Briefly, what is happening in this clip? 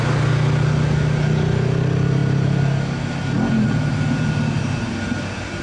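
Steady background noise of traffic and machinery with a faint steady whine.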